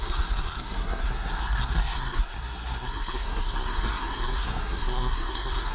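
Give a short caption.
Go-kart engine running under load, its pitch falling and rising as the kart slows for corners and accelerates out of them, over a heavy low rumble of wind and vibration on a helmet-mounted camera.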